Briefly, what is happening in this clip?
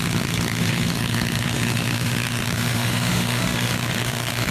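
Garden tractor engine running hard under load while pulling a weight-transfer sled, a loud, steady drone.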